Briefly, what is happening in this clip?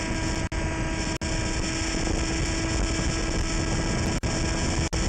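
Small FPV airplane's electric motor and propeller running in flight: a steady buzzing hum with overtones, with wind rush over the microphone.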